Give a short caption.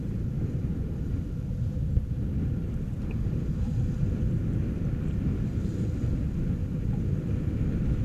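Wind buffeting the microphone of a camera aboard a sailing yacht under sail, a steady low rumble, with water rushing along the hull.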